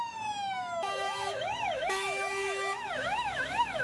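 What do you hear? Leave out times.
Fire engine sirens.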